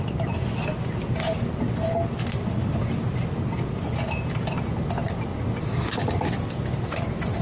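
Scattered light metallic clinks and taps from hands working metal engine parts, with a short cluster of louder clicks about six seconds in.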